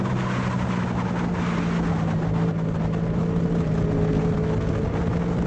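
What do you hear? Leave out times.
Yamaha R1 sport motorcycle's inline-four engine ridden hard, with wind rushing past.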